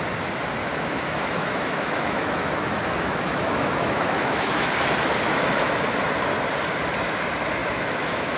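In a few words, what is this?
ocean waves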